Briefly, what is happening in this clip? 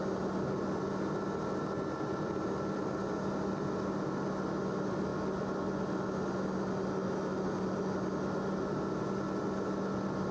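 Aeroprakt A22LS ultralight's engine and propeller running steadily in flight, heard from inside the cabin, with a constant tone and no change in power.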